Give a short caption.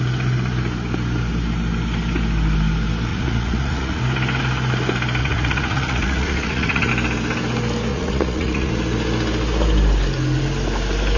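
Lifted straight-axle Toyota trucks' engines running and revving under load as they crawl over a rutted dirt trail, pitch rising and falling with the throttle.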